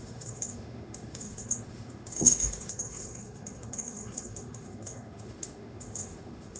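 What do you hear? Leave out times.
Cat toy on a wand rattling and rustling as a cat bats, grabs and bites it on a hardwood floor, in scattered light clicks and flurries.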